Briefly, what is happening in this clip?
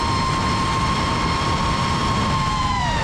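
FPV quadcopter's brushless motors and propellers whining at a high steady pitch over a rush of wind.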